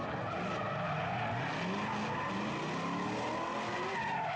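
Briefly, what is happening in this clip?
Drift cars' engines revving up and down in repeated arcs, over the steady squeal and hiss of tyres sliding sideways. More than one car is on course, so the rising and falling engine notes overlap.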